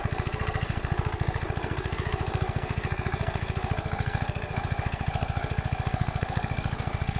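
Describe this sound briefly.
Engine of a small agricultural machine running steadily with a fast, even beat.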